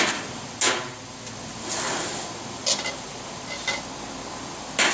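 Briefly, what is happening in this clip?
About five sharp clacks and knocks of a metal grilling utensil against a gas grill's grate and a plate while grilled dove breasts are lifted and plated.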